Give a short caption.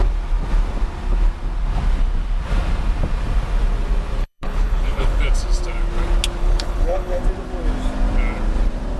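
Lamborghini Huracán LP610-4's 5.2 L V10 heard from inside the cabin, a steady low rumble whose pitch rises and falls several times as the car accelerates and eases off through the corners.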